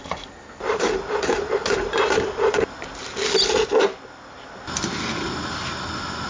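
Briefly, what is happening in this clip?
Kitchen cooking sounds one after another: clatters of chopped burdock being handled in a stainless-steel bowl.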